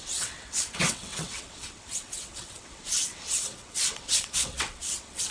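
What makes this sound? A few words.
paint brush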